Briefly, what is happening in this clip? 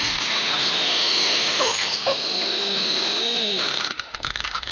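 Dolphins calling underwater: dense clicking and buzzing click trains mixed with squeaky whistles that wave up and down in pitch.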